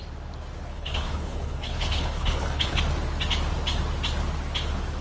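Quick, high-pitched kissing squeaks made with the lips to coax a cat, about three a second and irregular, starting about half a second in.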